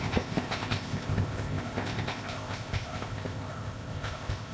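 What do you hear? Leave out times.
Seibu 20000-series electric train passing close by, wheels clattering over the rails, with a level-crossing bell ringing over and over.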